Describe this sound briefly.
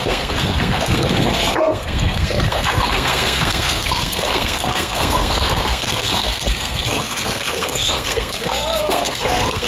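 Several dogs barking and splashing while swimming in a pool.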